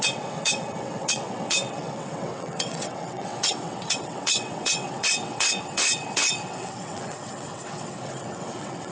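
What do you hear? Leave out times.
Hand hammer striking a rebar bar on a Doyle steel anvil, each blow with a bright metallic ring. A couple of single blows come first.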